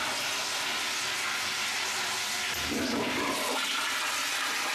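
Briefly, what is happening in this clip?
Commercial toilet with a Sloan sensor-operated flushometer valve flushing.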